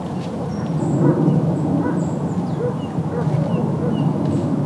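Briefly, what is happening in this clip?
A flock of waterfowl, such as geese, calling in a continuous babble on a lake. Small songbirds give short, high chirps scattered throughout.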